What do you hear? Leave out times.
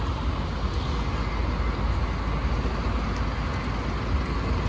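Street traffic: vehicles passing in a continuous low rumble with tyre hiss.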